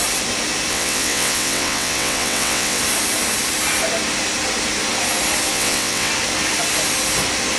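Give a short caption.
Steady loud rushing noise with a few faint steady tones, like a fan or blower running, unchanged throughout.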